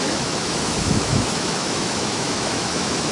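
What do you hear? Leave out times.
Steady, even rushing noise that holds the same level throughout.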